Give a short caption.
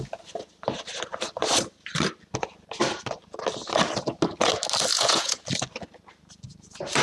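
Hands tearing open a sealed trading-card box in quick runs of short rips. After a short pause.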